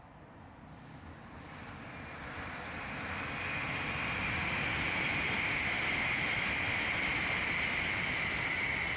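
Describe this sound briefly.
LNER Class 801 Azuma electric train passing.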